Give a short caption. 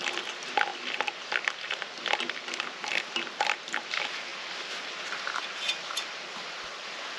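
Hot water poured from a metal camping pot into a pour-over coffee drip bag on a mug.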